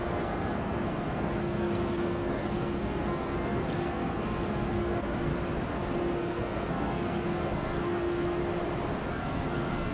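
Railway station concourse ambience: a steady wash of noise with a constant low hum that drops out briefly a few times, and no clear voices.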